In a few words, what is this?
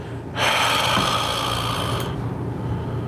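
breath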